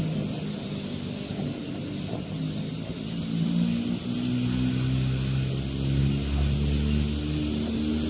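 Mazda 13B twin-rotor rotary engine on a 48 mm carburettor, running and revving under load, its pitch shifting in steps as the revs change; it gets louder about three and a half seconds in.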